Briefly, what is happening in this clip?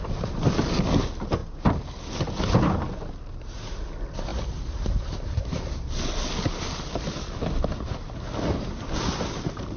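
Black plastic trash bags rustling and crinkling as they are handled and dug through, with scattered knocks and clatters of items shifting.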